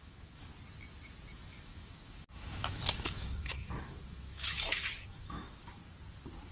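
Steel tape measure being handled: sharp clicks a little over two and a half seconds in, then a short sliding hiss about two seconds later as the blade is pulled out.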